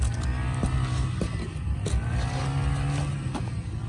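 A motor engine running steadily in the background as a low hum, its pitch wavering slightly in the middle. A few light clicks and crackles of plastic rubbish sound as a stick pokes through it.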